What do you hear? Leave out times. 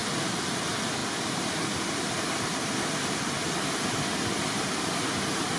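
Water overflowing a reservoir dam's spillway and pouring down its concrete face, a steady, even rush of falling, splashing water.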